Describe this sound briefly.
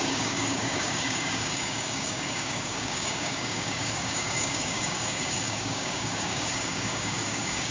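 Concorde's Olympus 593 turbojet running on a ground test stand: a steady rushing jet noise with a thin high whine over it, holding even throughout.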